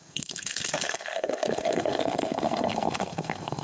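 Liquid pouring into a glass, starting about a third of a second in, with a dense fizzing crackle throughout and a steady filling tone through the middle that fades toward the end.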